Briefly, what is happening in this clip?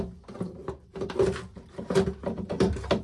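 Irregular knocks, clicks and rattles of hard plastic being handled and pried, as the lid of a macerator pump tank is worked loose, over a faint steady hum.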